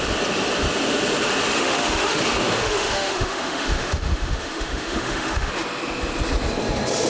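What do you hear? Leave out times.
Rhaetian Railway electric train running on metre-gauge track, heard from inside the carriage: a steady rumble of wheels on rail with squealing through curves.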